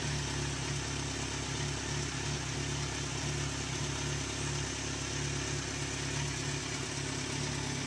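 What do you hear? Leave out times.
Kawasaki Z1000SX's inline-four engine idling steadily through an aftermarket slip-on exhaust, with no revving.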